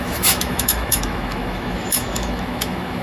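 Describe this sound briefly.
Small scattered clicks and light taps of a motorcycle voltage regulator and its wire terminals being handled and fitted into place.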